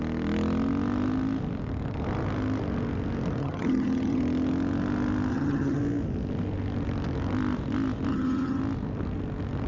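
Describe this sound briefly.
Yamaha Raptor 660 ATV's single-cylinder four-stroke engine, breathing through aftermarket Yoshimura pipes. It accelerates hard, rising in pitch, drops back at each upshift, and pulls up again, over and over.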